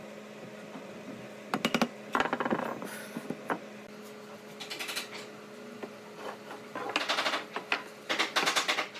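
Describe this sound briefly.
Wooden frame parts and steel pipe clamps being handled on a workbench.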